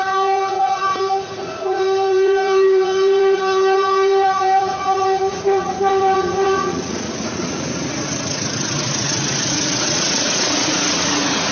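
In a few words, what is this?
commuter train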